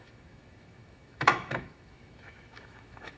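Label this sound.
cordless drill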